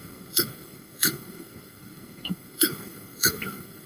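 Computer mouse button clicking five times: short, sharp single clicks spaced irregularly, half a second to a second and a half apart.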